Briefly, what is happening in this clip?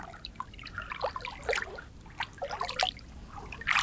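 Shallow water splashing, sloshing and trickling in irregular bursts as a person wades and gropes by hand through the water and bank grass.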